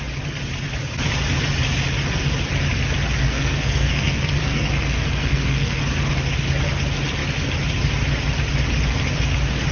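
Steady outdoor background noise: an even hiss over a faint low hum, stepping up slightly about half a second in and then holding level.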